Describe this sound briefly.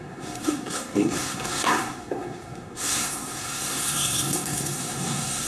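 Steel bowls and plates clinking and scraping together.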